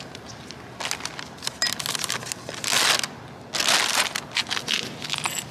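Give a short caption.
Shards of a broken glass bottle clinking and scraping against each other and the concrete as they are picked up.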